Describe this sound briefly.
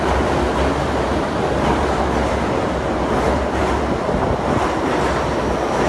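Electric subway train approaching through the tunnel and running through the underground station at speed.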